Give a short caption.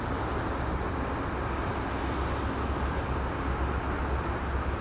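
Steady outdoor rumble of road traffic and wind.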